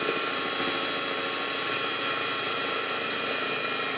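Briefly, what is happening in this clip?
Handheld electric kitchen mixer running steadily, its beaters working flour into a thick egg-and-sugar batter, with a few brief knocks along the way.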